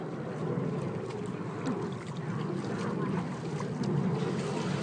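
Pool water splashing and sloshing as a dolphin moves at the surface by the pool edge, with scattered small drips and slaps over a steady low rumble.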